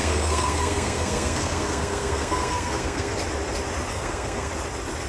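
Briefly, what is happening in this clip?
Freight train running past on the rails, its wheels clattering with a low rumble.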